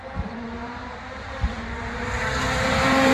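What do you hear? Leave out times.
World Rally Car engine running at high revs on a rally stage.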